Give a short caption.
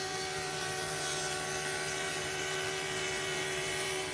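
Spindle moulder (wood shaper) running steadily, its cutter machining the edge of a wooden cabinet-door panel that is fed by hand along the fence. The level dips briefly a few times.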